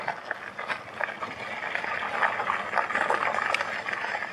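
E-bike tyres rolling over loose gravel on a downhill, a steady crunching crackle of small stones popping under the wheels.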